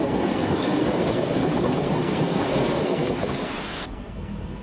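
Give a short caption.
Double-deck electric suburban train passing close by, its wheels running over the track with a steady loud noise.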